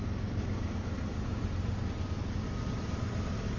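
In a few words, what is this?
freight train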